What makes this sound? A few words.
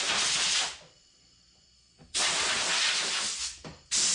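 air blow gun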